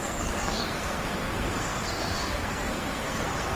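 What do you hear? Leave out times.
Outdoor woodland ambience: a steady, even background hiss with faint, high, short bird chirps scattered throughout.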